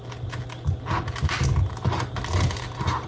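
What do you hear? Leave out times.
Kitchen knife crunching through the crisp baked edges of thin blondies and knocking on a plastic cutting board: a string of separate crackles and ticks.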